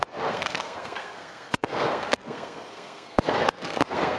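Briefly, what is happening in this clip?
Ground fireworks burning in a metal box: a steady hiss of spraying sparks with rapid, irregular sharp cracks all through.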